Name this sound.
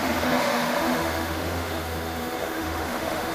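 drone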